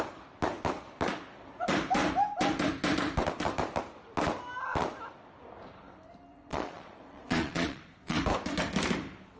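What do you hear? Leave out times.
Astra Air Collision 110-shot firework barrage cake firing shot after shot.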